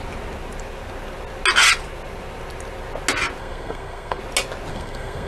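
Metal spoon and fork clicking against a plate and metal tray as food is scooped: a few sharp clicks, a double one about one and a half seconds in and single ones about a second and a half apart after it.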